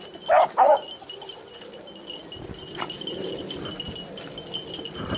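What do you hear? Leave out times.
Hunting beagles barking on a trail in the brush.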